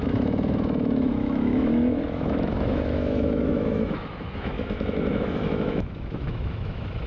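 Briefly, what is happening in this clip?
KTM 300 EXC's single-cylinder two-stroke engine revving up and down again and again as the bike is ridden, the throttle opened and closed over rough ground.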